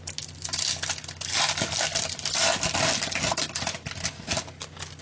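Foil wrapper of a hockey card pack being torn open and crinkled by hand: a fast run of crackles, thickest in the middle, thinning out near the end.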